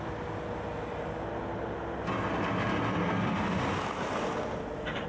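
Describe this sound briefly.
Terex TW85 wheeled excavator's diesel engine running steadily under hydraulic work, its note shifting a few times.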